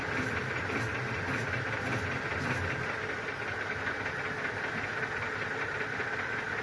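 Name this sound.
lathe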